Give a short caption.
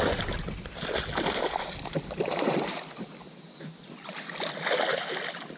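Water splashing and sloshing at a small fishing boat, with scattered knocks.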